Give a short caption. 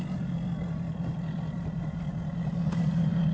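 Bass boat's outboard motor running steadily.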